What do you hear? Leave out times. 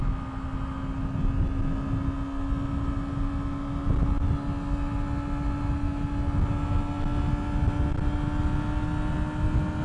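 Sport motorcycle's engine at high rpm at highway speed.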